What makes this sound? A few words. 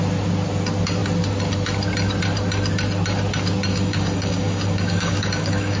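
spoon stirring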